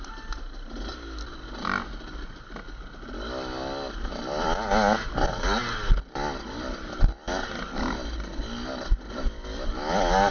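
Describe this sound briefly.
Enduro dirt bike engine, heard from the rider's own bike, revving up and down over and over as it rides over rough ground. Clatter and a few sharp knocks come from the bike hitting bumps, over a steady low rumble.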